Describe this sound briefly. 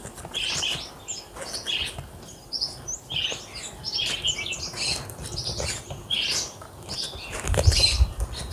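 Guinea pigs chewing and tearing at plants: a long run of small crunches, tears and rustles, with faint high chirps among them.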